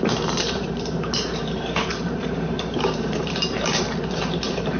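Ice cubes clinking against ceramic bowls as they are picked out by hand: a scatter of light, irregular clicks and knocks.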